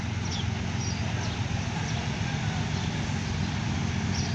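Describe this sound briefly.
A train led by multiple-unit Hitachi diesel-electric locomotives approaching, their engines giving a steady low rumble that grows gradually louder as they near.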